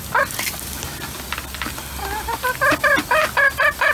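Backyard hens clucking: a few short clucks at the start, then after a quieter stretch a quick run of short clucks, about three or four a second.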